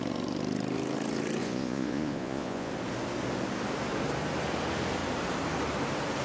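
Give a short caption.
Big typhoon-swell surf breaking, a loud steady wash of noise.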